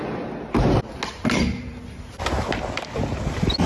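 Skateboard impacts and rolling: a loud thump about half a second in, then several sharper knocks and clacks, and skateboard wheels rumbling on a ramp near the end.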